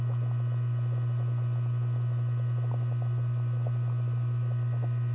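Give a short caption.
Loud steady low electrical hum over a pot of whole chicken boiling, with faint small pops from the bubbling.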